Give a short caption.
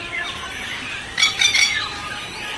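Birds calling in an aviary.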